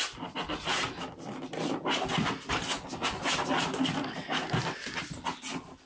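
Jack Russell terrier and Labrador retriever puppies panting and snuffling, with many small scratches and knocks as they paw at a plastic dog bed.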